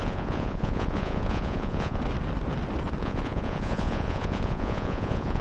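Steady wind rushing over the microphone, mixed with the running noise of a moving passenger train.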